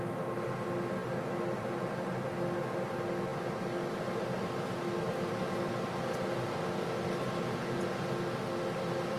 Neringos Lighthouse, Lithuania - Lighthouse Window
Recordist: Saso Puckovski. Close to the lighthouse maintenance room window. Random tourists walking around. Recorded with ZOOM H2N Handy Recorder.
Nida, Lithuania, 1 August 2016